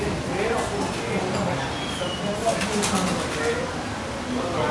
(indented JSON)
{
  "title": "Lisbon, Rua das Flores de Santa Cruz, Castelo - dinner",
  "date": "2013-09-26 14:25:00",
  "description": "recorded in a narrow street. sounds of residents having dinner, watching tv and talking coming from the open windows. a couple of tourists walks by.",
  "latitude": "38.71",
  "longitude": "-9.13",
  "altitude": "94",
  "timezone": "Europe/Lisbon"
}